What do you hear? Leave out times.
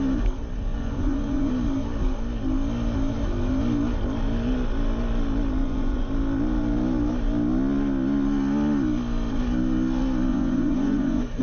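Dirt bike engine running under throttle, its pitch rising and falling as the rider revs and shifts.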